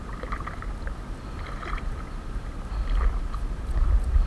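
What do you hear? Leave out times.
A hooked bass splashing and thrashing at the water's surface as it is reeled to the bank, with several short splashes standing out. Low rumbling bumps on the microphone run under it.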